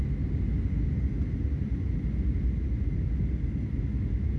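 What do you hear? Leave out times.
Jet airliner cabin noise on final approach to landing: a steady rumble of engines and airflow with a faint steady whine, heard from inside the cabin.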